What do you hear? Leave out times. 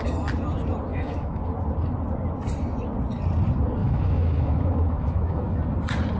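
Ballfield ambience.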